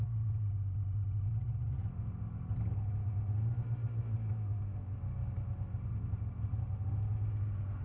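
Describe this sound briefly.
Snowmobile engine running under way.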